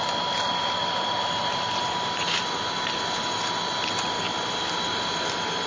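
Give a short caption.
A raccoon eating dry dog food, with a few faint, scattered clicks and crunches. Under them is a steady hiss and a high steady whine.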